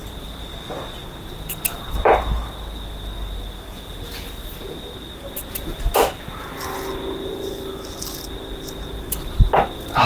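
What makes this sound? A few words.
darts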